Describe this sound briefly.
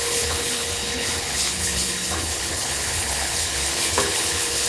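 Sandpaper rubbing back and forth on wooden cutting boards: hand sanding, a steady scratchy hiss of repeated strokes, with a light knock or two.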